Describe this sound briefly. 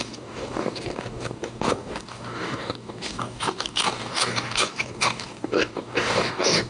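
Close-miked eating sounds: wet chewing and many irregular crisp crunches as a mouthful of nasi goreng and crispy fried bakwan corn fritter is bitten and chewed.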